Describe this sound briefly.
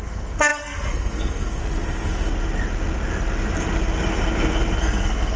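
Class 66 diesel locomotive running light.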